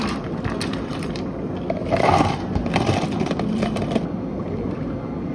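Ice cubes tipped from a scoop into a clear plastic cup, clattering, with a second clattering pour about two seconds in and scattered clinks of settling ice after it. From about four seconds in, only a low steady background hum remains.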